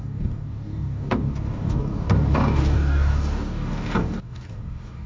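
Air filter element being slid into the metal air cleaner housing of a Hitachi EX120-5 excavator: a scraping, rubbing noise with a few knocks as it is pushed home, loudest midway, stopping suddenly near the end.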